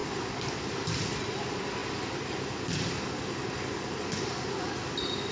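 Volleyball being passed in a rally: four sharp slaps of the ball off players' hands and forearms, about one every second and a half, the second loudest. Under them is a steady background hum, and a brief high squeak comes near the end.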